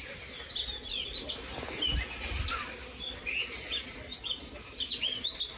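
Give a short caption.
Songbirds singing: many short chirps and trills from several small birds, fairly faint, with a few soft clicks and rustles mixed in.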